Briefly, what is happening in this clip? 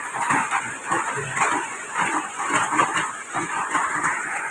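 Irregular rustling and crackling of dry plant strips being handled and plaited by hand into a basket.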